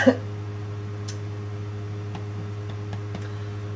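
A sick man coughs once, short and hard, right at the start; a coughing fit from a sore throat. After it there is only a steady low hum, with a few faint ticks.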